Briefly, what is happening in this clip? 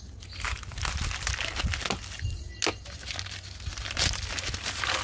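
Thin black plastic nursery bag crinkling and tearing as it is pulled off a snake plant's root ball by hand.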